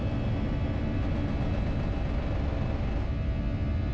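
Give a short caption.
Airbus A320-family jet's CFM56 turbofan engines at takeoff thrust during the takeoff roll and liftoff, heard inside the cabin just ahead of the engine. A deep steady rumble runs under a cluster of steady fan buzzsaw tones.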